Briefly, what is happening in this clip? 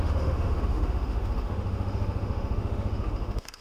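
Golf cart driving across grass.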